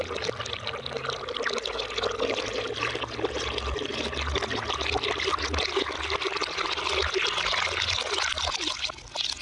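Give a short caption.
Water pouring from a clay jar into a metal pot, splashing and bubbling.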